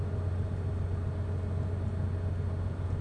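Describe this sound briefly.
Steady low hum of a ship's running machinery, with a few brief sharp clicks scattered through.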